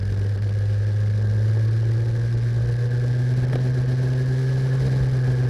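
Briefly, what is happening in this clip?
Racing kart engine heard from onboard at race speed. Its pitch climbs and falls several times as the kart accelerates and slows, over steady wind rush.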